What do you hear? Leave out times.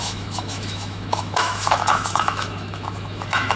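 Plastic dome camera housing being handled and fitted together by hand: scattered short clicks and scrapes of plastic parts, over a steady low hum.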